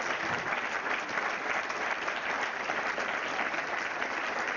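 Theatre audience applauding steadily with thick, even clapping, the applause that greets the end of a sketch.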